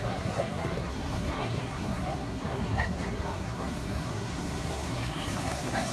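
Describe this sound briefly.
Busy city street ambience: background chatter of passers-by over a steady rumble of traffic.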